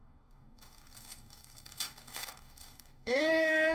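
A foil trading-card pack wrapper crinkling and tearing open, with a sharp snap about two seconds in. Near the end a man's voice lets out a loud, drawn-out exclamation.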